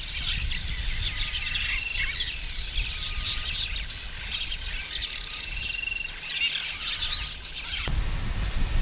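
Birds chirping and calling in the bush: many short high chirps and a few brief whistled notes. A low rumble sits under them and grows louder near the end.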